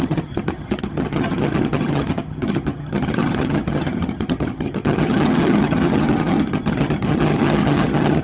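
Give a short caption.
Fireworks display: a dense, continuous barrage of rapid bangs and crackling from aerial shells bursting in quick succession, with ground fountains spraying sparks.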